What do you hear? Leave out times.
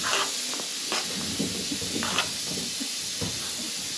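A steady hiss, with irregular soft taps and pats as a round of dough is pressed and worked by hand on a cloth-covered board.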